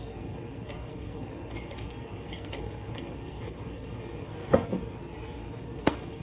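Small glass bowl handled over a stainless steel soup pot: a few light ticks, then two sharp clinks a little over a second apart, the first the loudest.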